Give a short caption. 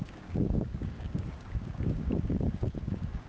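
Wind buffeting the microphone in irregular gusts, a low rumble that swells and drops back several times.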